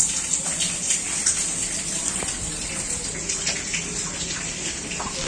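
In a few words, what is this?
birds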